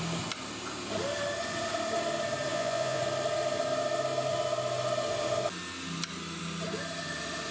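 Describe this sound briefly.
Bench milling machine (Wabeco F1200) running steadily as a drill bit bores into a brass part.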